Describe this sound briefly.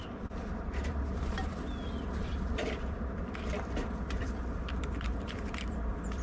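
Birds at a seed feeder: scattered sharp clicks and taps, with a few short, faint high chirps that fall in pitch, over a steady low rumble.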